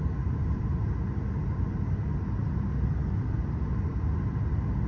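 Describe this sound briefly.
Cabin noise of a Boeing 737-800 airliner: its CFM56 jet engines and the rushing airflow make a steady low drone, with a faint steady whine above it.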